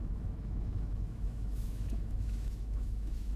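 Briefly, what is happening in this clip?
Inside the cabin of a 2000 Ford Focus driving over a bumpy road: a steady low road and tyre rumble.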